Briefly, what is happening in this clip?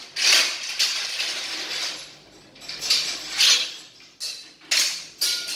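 Steel swing frame and its hanging chain clanking and rattling as the seat is handled: about a dozen sharp metallic clanks, some ringing briefly.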